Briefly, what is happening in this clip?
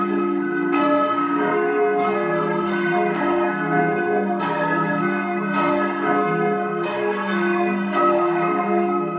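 Cast-steel church bells from the Bochumer Verein (1921) swinging and ringing together, the d¹ and f¹ of a diminished-triad peal.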